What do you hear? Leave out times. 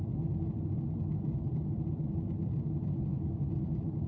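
Steady cabin drone of a Boeing 747-8i in flight: its General Electric GEnx engines and rushing air, with a low hum held at a constant pitch.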